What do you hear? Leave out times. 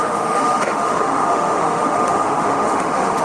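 R32 subway car standing still at a station, its onboard equipment and ventilation making a steady hum with a thin high whine and a few faint clicks.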